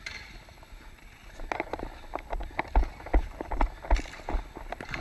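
Running footsteps of the camera-wearing player on dek hockey court tiles: after about a second and a half, a steady run of thuds about two and a half a second, each with a sharp click.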